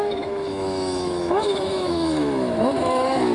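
High-revving racing engine at a high, steady pitch, then sinking in pitch with several sharp jumps back up near the middle. A lower, steady engine note takes over near the end.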